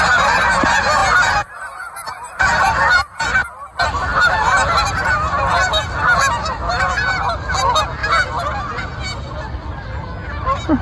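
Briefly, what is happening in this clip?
A large flock of Canada geese honking, many calls overlapping into a continuous din.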